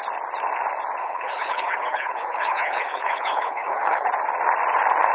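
Steady outdoor field noise with faint, indistinct voices mixed in.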